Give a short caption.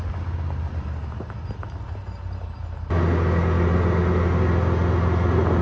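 Side-by-side UTV running at speed, with a steady low engine and drivetrain hum plus wind and tyre noise.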